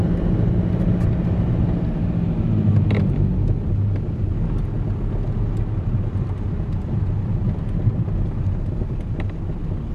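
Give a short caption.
Car engine and road noise heard from inside the cabin while driving up a narrow mountain road.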